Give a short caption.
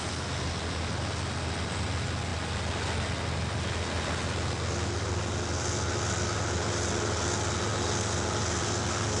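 Steady low rumble of a freight train with diesel locomotives rolling past, slowly growing louder.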